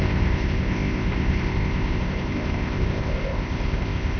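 Engine of a trailer-mounted borehole drilling rig running steadily, with an even low firing rhythm.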